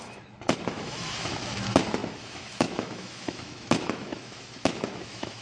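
Fireworks going off: sharp bangs of bursting shells about once a second, some louder than others, with a hissing crackle swelling between about a half and two seconds in.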